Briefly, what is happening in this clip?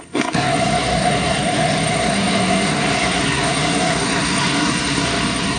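Anchor and line going over the side with a splash and some clinks.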